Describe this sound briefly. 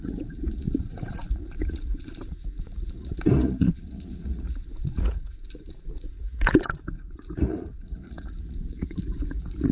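Underwater sound heard through a camera housing: a muffled low water rumble with gurgling and many irregular sharp clicks and knocks.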